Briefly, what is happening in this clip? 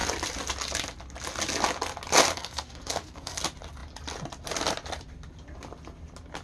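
Crinkly snack bag of popcorn crackling and rustling as it is handled and pulled open.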